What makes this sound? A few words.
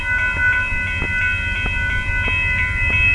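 crossing bell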